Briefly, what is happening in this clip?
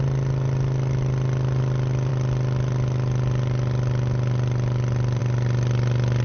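Yamaha BT1100 Bulldog's air-cooled V-twin engine heard from on board the moving motorcycle, running at a steady cruise.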